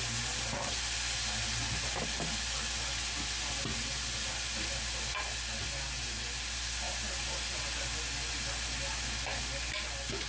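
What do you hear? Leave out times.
Crabs sizzling steadily as they fry in a nonstick pan.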